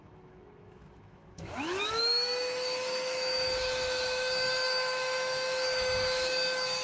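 HAN RIVER HRXCQ03WT cordless vacuum cleaner switched on about a second in: its motor whine rises quickly and settles into a steady high-pitched run.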